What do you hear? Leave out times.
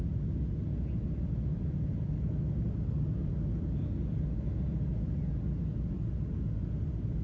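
Steady low rumble of a Boeing 737-700's CFM56-7B turbofans and rushing airflow, heard inside the cabin from a seat over the wing, with flaps extended on final approach.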